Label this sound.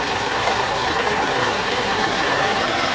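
truck engine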